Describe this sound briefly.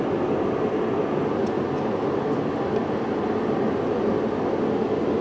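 Steady, even rushing noise of running machinery in the workshop.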